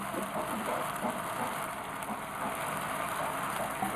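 Chopped onions and green chilies sizzling in hot oil in a frying pan, a steady hiss, with a few light taps of a plastic spoon against the pan.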